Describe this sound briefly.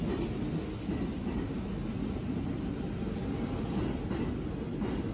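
R46 subway train pulling out and running past on the platform track: a heavy steady rumble of wheels and motors that grows gradually louder.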